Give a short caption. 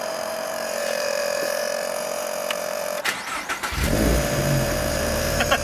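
A steady high-pitched whine with hiss.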